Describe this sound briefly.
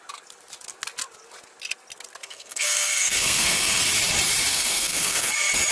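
Angle grinder with a flap wheel grinding the cut metal edges of an engine sump and its plate.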